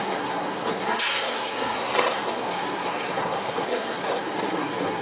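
Vertical packing machine running as it bags frozen dumplings: a steady mechanical clatter and clicking with a steady high hum, and two brief hissing sounds about a second and a half and two seconds in.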